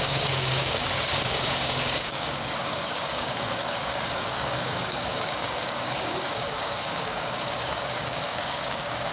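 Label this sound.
frying food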